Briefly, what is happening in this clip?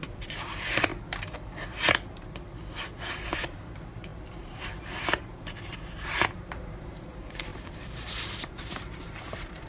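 A sharp 9Cr18MoV steel knife blade slicing through sheets of paper.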